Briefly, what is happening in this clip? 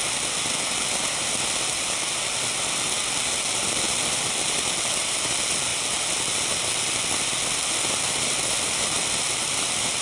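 Small blowtorch flame hissing steadily as it is played on a wedge of blue cheese, with the cheese sizzling as it melts.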